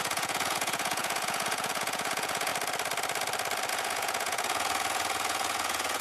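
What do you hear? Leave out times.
Single-needle home embroidery machine stitching fast, a dense continuous needle chatter, sped up in playback, as it sews on a cork backing.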